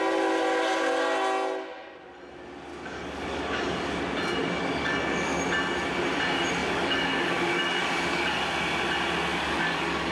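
Air horn of a BNSF freight locomotive sounding a chord that cuts off about one and a half seconds in. Then the diesel locomotives, including an EMD SD70MAC, run past with their tank-car train, a steady loud rolling noise with wheels on rail.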